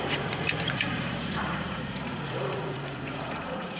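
A metal hand tool clicks twice against copper and brass pipe fittings about a second in. Under it runs a faint trickle of water and a low steady hum that fades near the end.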